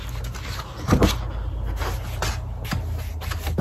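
Soft paper and cardboard handling noise: a few light taps and rustles as a blue record-style disc is slid out of its sleeve.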